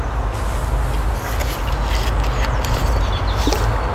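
Steady outdoor background noise, a low rumble with a faint hiss, with a few faint clicks in the middle and near the end.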